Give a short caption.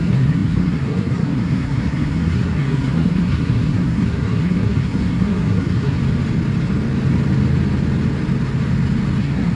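Evektor SportStar's Rotax 912 flat-four engine and propeller droning steadily in flight, heard inside the cockpit, with a steady rush of air noise over it.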